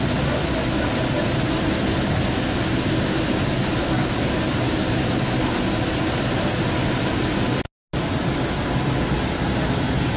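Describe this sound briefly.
Steady rumble and hiss of a Sound Transit Link light rail car running, heard from inside the car, with a faint low motor hum.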